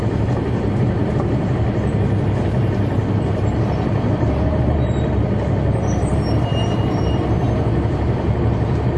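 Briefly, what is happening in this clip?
The Caterpillar C9 ACERT diesel engine of a Neoplan AN459 articulated bus running under way, heard from the back of the passenger cabin.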